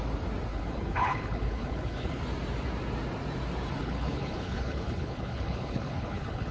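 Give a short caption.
Busy multi-lane city road traffic: a steady rumble of engines and tyres.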